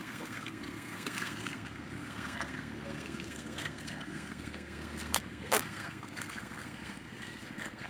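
Water sloshing and splashing in a flooded rice paddy as a farmer works the mud at its edge with a hoe, with wind noise on the microphone. Two sharp knocks come a little past the middle.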